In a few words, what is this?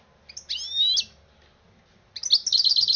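goldfinch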